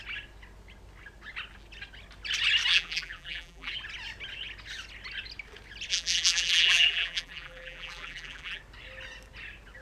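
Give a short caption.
Budgerigars warbling and chattering in a continuous run of quick chirps and short calls.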